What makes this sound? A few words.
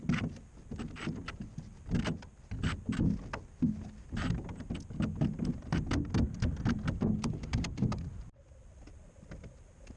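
metal door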